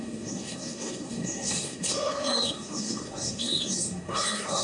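Calico cat meowing, two clear meows about two seconds apart, each rising and then falling in pitch.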